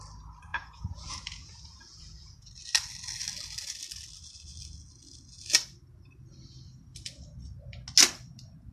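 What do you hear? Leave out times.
Clear reinforced repair tape being handled and pulled from its roll.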